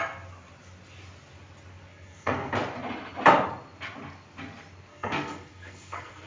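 Marble niche slab scraping and knocking against the stone frame as it is lifted and slid into the niche opening, in several short scrapes, the loudest about halfway through.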